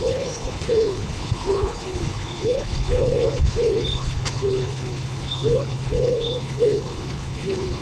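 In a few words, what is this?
animal calls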